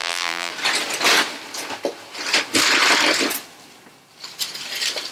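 Tissue paper rustling and crinkling as it is pulled out of a cardboard shipping box, then a bubble-wrapped package crackling as it is lifted out and handled. There is a short pause a little past the middle.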